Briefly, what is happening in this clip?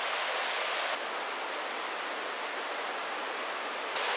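Two-tiered waterfall and its stream rushing: steady falling-water noise.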